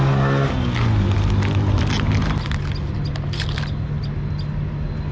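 Road traffic: a motor vehicle's engine close by runs loud and steady, then drops in pitch as it goes past, about half a second in, leaving a steadier engine hum.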